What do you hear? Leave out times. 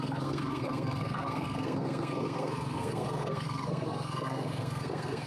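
Motorcycle engine running steadily while riding over a loose gravel road, with the tyres crunching over stones.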